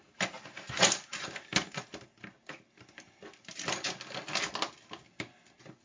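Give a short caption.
Hand tools clicking and knocking against a fan motor's metal casing as it is forced apart: irregular runs of sharp clicks and knocks with short pauses between them.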